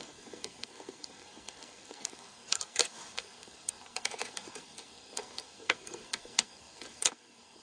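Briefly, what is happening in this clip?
Scattered small clicks and taps of hands handling a laptop's metal display hinge and plastic casing.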